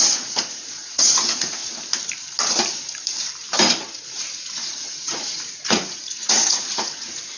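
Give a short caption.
Metal ladle scraping and knocking against an aluminium pot as chicken pieces are stirred into a thick masala: irregular clanks and scrapes.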